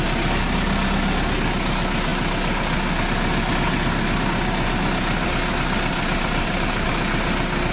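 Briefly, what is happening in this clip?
Diesel tractor engine running steadily.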